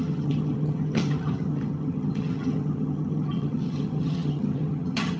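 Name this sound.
kitchen hum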